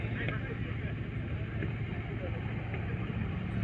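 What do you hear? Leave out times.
A football being kicked.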